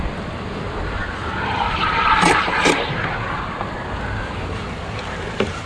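Water sloshing and swishing in a plastic bucket as a hand swirls fish fillets through it, loudest about two seconds in, with two sharp clicks close together there and another single click near the end.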